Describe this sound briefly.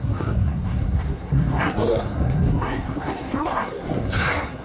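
Children's voices chattering and calling in short high-pitched bursts, with a faint steady high whine underneath.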